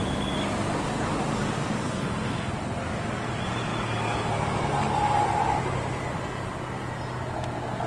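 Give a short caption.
Airbus A320 airliner's jet engines running at taxi power.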